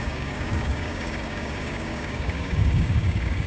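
Kubota B7100 compact tractor's three-cylinder diesel engine running steadily while working the front-loader hydraulics to lift a disc harrow. The engine note swells briefly about two and a half seconds in.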